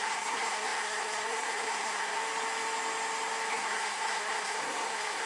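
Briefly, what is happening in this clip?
Wood router running at high speed with a steady whine, cutting into a wooden lathe blank.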